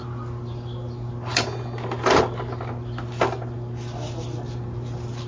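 Three short clunks of parts and tools being handled during motorcycle shock work, the loudest a little past two seconds in, over a steady low hum.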